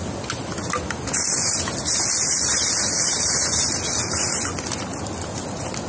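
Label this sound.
paper wrapping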